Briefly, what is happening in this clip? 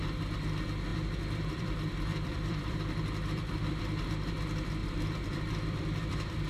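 Vintage Chevrolet race car's engine idling steadily, heard from inside the cockpit with the car standing still.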